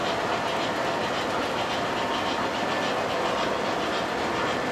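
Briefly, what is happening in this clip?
O scale model trains running on the layout: a steady rolling rumble of metal wheels on the track, with a few faint steady tones over it.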